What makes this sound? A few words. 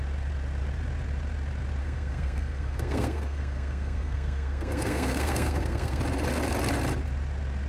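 sewing machine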